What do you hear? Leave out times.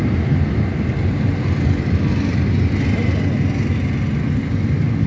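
Steady low rumble of a car's engine and tyres on the road, heard from inside the cabin while driving through city traffic.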